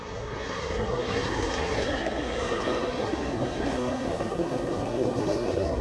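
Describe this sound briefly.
Jet airliner's engines at takeoff thrust as it rolls down the runway and climbs away.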